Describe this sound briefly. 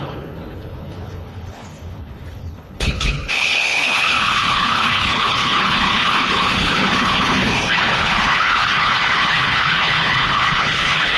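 Reciprocating saw cutting through a galvanized steel cattle panel: a brief start.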